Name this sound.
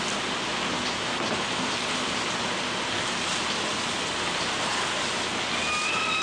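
background hiss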